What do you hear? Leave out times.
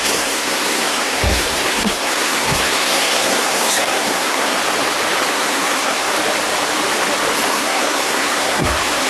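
A small mountain stream running over granite rock in shallow cascades: a steady rush of water.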